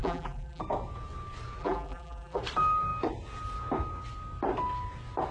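Sparse, suspenseful background score: irregular struck notes, each followed by a thin high note held until the next one, the pitch stepping down over the passage.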